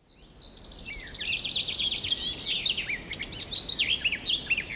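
Songbirds singing, a busy mix of quick high chirps, short trills and down-slurred notes that overlap at different pitches, dying away near the end.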